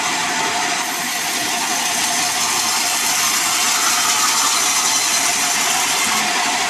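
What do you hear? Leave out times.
Band sawmill running steadily while sawing a sonokeling (Indian rosewood) log into a plank, a constant whine over a steady rushing noise.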